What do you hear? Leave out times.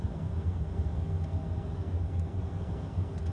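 Steady cruise-power cabin drone of a Pilatus PC-12 NG turboprop as reproduced by a flight simulator: a low hum of several even tones that holds unchanged throughout.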